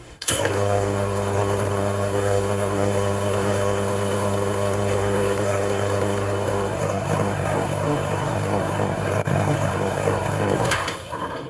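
Rancilio Silvia Pro espresso machine's pump humming steadily as it pushes hot water and cleaning solution against a blind filter in a backflush. The pitch shifts about six and a half seconds in. The pump cuts off about ten and a half seconds in, followed by a brief release of water into the drip tray.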